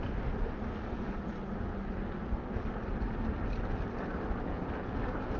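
Wind buffeting the microphone while riding a bike: a steady rushing rumble, with a faint low hum for a couple of seconds about half a second in.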